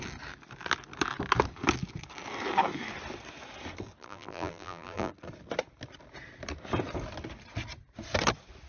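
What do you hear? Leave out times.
Hands opening a cardboard collectible-figure box with a clear plastic insert: irregular rustling, crinkling, clicks and scrapes of cardboard and plastic packaging.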